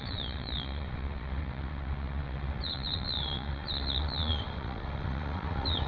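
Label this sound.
bird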